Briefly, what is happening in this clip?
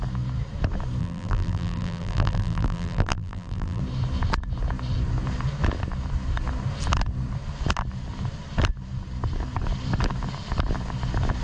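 Jet ski engine running steadily at speed, with repeated sharp knocks as the hull hits the chop.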